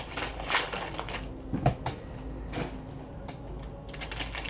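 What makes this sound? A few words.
trading cards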